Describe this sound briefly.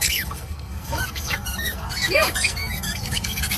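Wind buffeting the microphone in a steady low rumble, with a string of short high squeaks and chirps over it.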